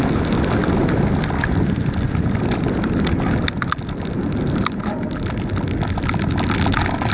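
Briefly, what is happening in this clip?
Mountain bike riding fast down a dirt forest trail: a steady low rolling rumble from the knobby tyres and air on the bike-mounted camera, with many small knocks and rattles as the bike jolts over the bumps.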